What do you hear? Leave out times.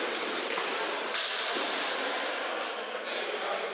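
Rattan swords striking shields and armour in armoured sparring.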